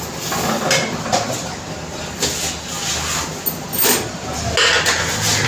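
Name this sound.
kitchen utensils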